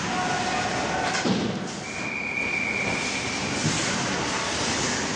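Loud, steady noise of an ice hockey rink during play, with one held, whistle-like tone about two seconds in that lasts under two seconds.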